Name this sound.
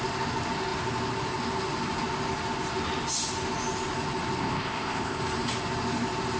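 filling machine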